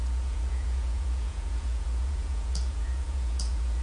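Two computer mouse clicks a little under a second apart, about three-quarters of the way through, as the simulation's fade setting is raised. A steady low hum runs underneath.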